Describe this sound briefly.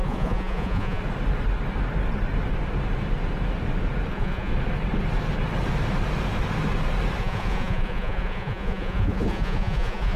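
Steady engine and tyre noise of a moving car, heard from inside the cabin, with a faint steady hum.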